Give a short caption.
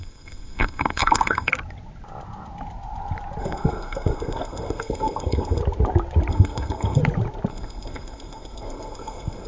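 Muffled underwater sound around a scuba diver, heard through the camera's housing: scattered sharp clicks and knocks, and two low bubbling rumbles.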